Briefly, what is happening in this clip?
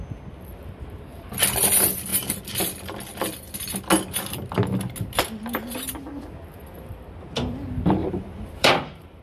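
Sharp metallic clinks and knocks from hand tools and the condenser fan blade being fitted on the fan motor's shaft.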